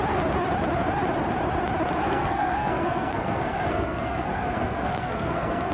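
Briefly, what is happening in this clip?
Steady machine drone: a wavering hum over a low rumble.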